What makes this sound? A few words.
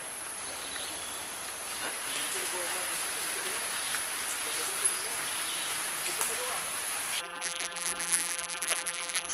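insects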